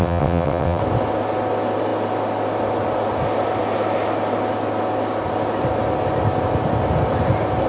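Elephants churning and splashing the water as they wallow, heard as a steady rushing noise under a constant electrical hum from the webcam's sound feed.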